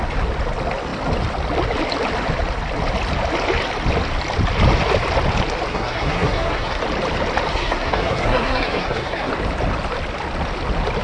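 Water rushing and churning in the wake past the stern of a small sailing yacht under way, a steady hiss and slosh heard close to the water.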